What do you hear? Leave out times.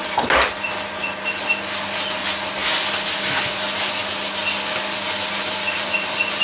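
Toilet paper being pulled and torn.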